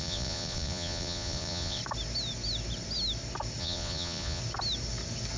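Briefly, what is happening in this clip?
Three-week-old bantam chicks peeping in many short, high, falling chirps.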